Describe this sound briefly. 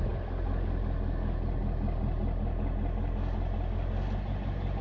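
1996 Ford F350's 7.3 L Powerstroke diesel with a 3-inch straight pipe, driving on a gravel road.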